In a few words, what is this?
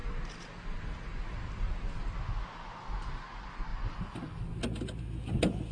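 electric car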